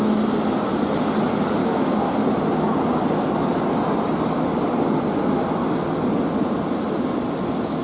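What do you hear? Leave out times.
N700S Shinkansen train running slowly past a station platform: a steady rumble and hiss of wheels and motors.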